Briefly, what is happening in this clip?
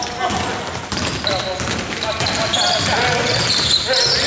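A basketball dribbled on a hardwood gym floor, with players' voices calling out during play, in a large echoing gym.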